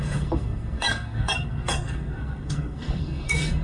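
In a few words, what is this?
cutlery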